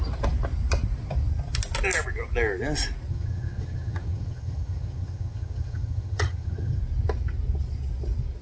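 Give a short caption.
Irregular light clicks of a long Phillips screwdriver working loose the machine screws that hold the head on a Minn Kota Terrova trolling motor, over a steady low rumble.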